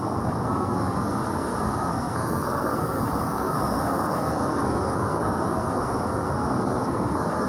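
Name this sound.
underwater ambience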